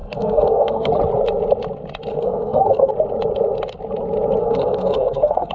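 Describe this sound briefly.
Sound recorded by a camera below the water's surface: a muffled, wavering hum with many scattered sharp clicks and crackles.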